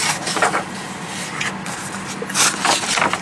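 A sheet of paper being handled and turned over, rustling in short bursts with a sharp crinkle about three seconds in.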